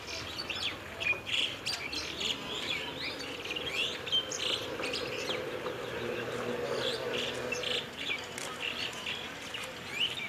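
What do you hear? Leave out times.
Small birds chirping, many short, quick calls overlapping without a break.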